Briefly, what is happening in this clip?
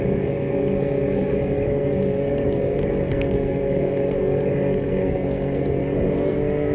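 Yamaha Vector snowmobile's four-stroke three-cylinder engine running at steady cruising revs.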